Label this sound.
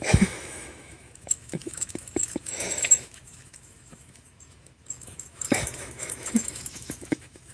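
dog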